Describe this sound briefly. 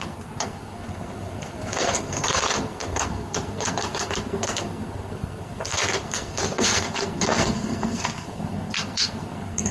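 Scattered bursts of small clicks and taps with brief scratchy rubs: handling noise as a latex balloon doll and marker pens are picked up, set down and worked with.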